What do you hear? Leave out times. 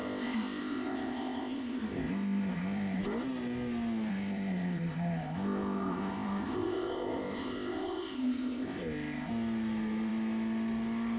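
Honda K-series inline-four in a Mazda Miata running hard on track, heard from inside the cabin. The revs climb steadily in each gear and drop sharply at each gear change, again and again, with slower falls under braking.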